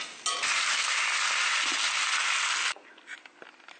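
Meat sizzling in a hot pan: a loud, steady hiss that cuts off suddenly about three seconds in. A few faint clicks and taps of dishes follow.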